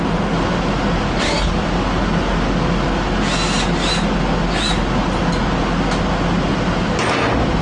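A cordless power drill/driver run in about five short trigger pulls, each a brief whir with a high whine, against a steady background hum. It is working at a rounded-out Torx bolt in the gas tank's petcock that will not come out.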